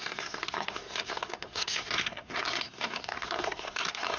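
A paper instruction sheet being unfolded and handled, crinkling and rustling in irregular bursts.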